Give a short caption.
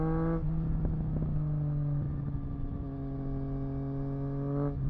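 A 2024 Triumph Street Triple RS's 765 cc inline-three runs through a Zard titanium exhaust under way, with several gear changes that each make a sudden step in pitch. A long steady stretch in gear slowly climbs in pitch.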